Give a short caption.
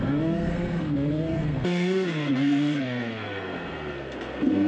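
Dirt bike engine revving up and down as it is ridden along a trail.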